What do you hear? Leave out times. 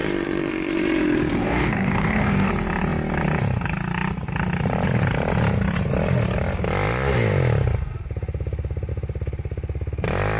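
Quad bike (ATV) engines running and revving on rough off-road ground, the pitch rising and falling over and over as throttles are worked.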